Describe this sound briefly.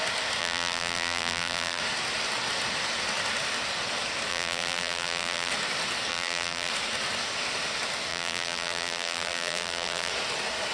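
Wheels of HO scale model freight cars rolling on the track, a steady rushing clatter like light rain.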